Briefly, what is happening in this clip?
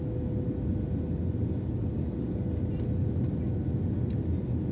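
Airbus airliner's jet engines and airflow heard inside the passenger cabin: a steady, even rumble with a faint constant hum above it.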